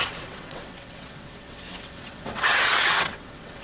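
A click at the start, then a short dry rustle of flower stems being handled, about two and a half seconds in and lasting under a second.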